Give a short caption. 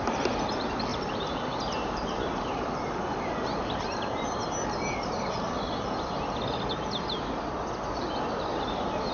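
Several songbirds chirping and trilling over a faint steady background hiss.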